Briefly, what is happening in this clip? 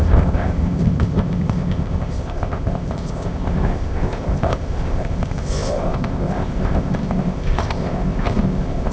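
Jeep Wrangler driving a rough dirt track: a steady low engine drone, with scattered small clicks and knocks.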